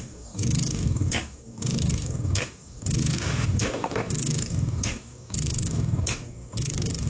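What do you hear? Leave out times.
Spectra S2 electric breast pump running.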